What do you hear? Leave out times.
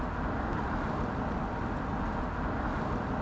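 Steady road noise of a car driving at constant speed: tyre roar and wind rush with a faint hum.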